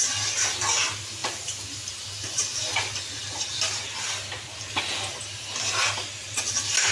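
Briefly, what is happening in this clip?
Slotted metal spatula stirring chicken pieces through thick masala in a steel kadai, with irregular scrapes and clinks of metal against the pan. A steady low hum runs underneath.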